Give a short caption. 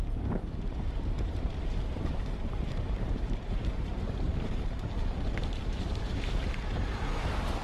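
Wind buffeting the microphone, a loud continuous low rumble.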